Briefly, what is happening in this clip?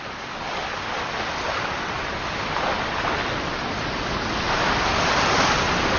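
Sea waves washing on a shore, fading in from silence and slowly growing louder.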